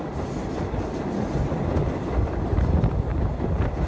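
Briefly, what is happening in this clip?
New York City subway train running at speed, heard from inside the car: a steady rumble with the wheels clicking over the rail joints.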